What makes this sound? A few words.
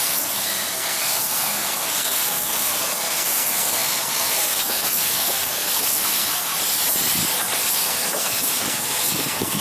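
spray gun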